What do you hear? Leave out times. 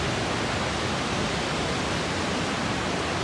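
Steady rush of a mountain stream, an even noise with no change.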